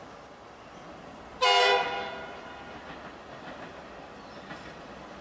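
A V/Line VLocity diesel railcar's horn sounding one short blast about one and a half seconds in, a chord of several tones that fades over about a second. Otherwise faint steady rail and background noise.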